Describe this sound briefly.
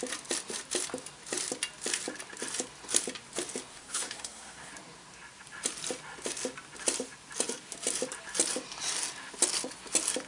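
Hard cheese grated by hand on a metal grater.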